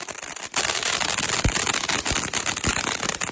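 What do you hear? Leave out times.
Ground fountain firework (a flowerpot) spraying sparks with a loud hiss and dense crackling.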